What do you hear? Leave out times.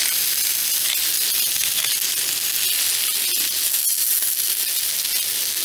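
A steak sizzling as it sears on a hot stone over campfire embers.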